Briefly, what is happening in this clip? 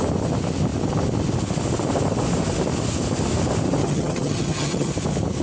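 Light diesel dump truck driving, heard from inside the cab: a steady low engine and road rumble.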